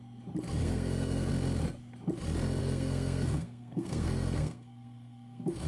Owner operating the old sewing machine. 老闆使用老式裁縫機
West Central District, Tainan City, Taiwan, 23 March 2014, ~16:00